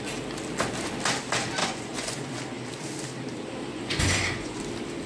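Light clicks and taps of small items being handled on a bench, four in quick succession about half a second in, then a short muffled thump with a rustle about three and a half seconds in, over a steady low room hum.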